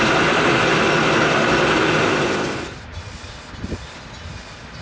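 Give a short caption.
Metal lathe turning a welded pinion gear, its cutting tool scraping across the hard weld build-up in a steady, loud metallic grinding.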